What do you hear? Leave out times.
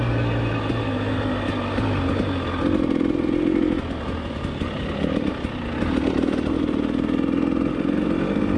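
KTM EXC enduro motorcycle engine running as the bike is ridden on a dirt track, the engine note rising and falling several times with the throttle.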